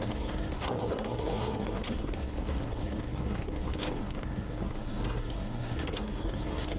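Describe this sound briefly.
Off-road 4x4's engine running steadily at low revs while it is driven over a rough dirt track, heard from inside the cab, with scattered knocks and clatter from the vehicle over the bumps.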